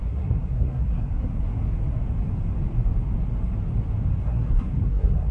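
Steady low rumble of a Boeing 777-300ER's cabin in flight: engine and airflow noise heard from a window seat over the wing.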